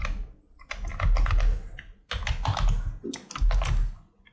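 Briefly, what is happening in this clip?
Typing on a computer keyboard: quick runs of keystrokes in short bursts.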